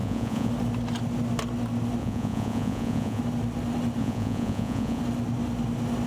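Steady low electrical hum of running air-conditioning equipment, with two light clicks about one and a half seconds in.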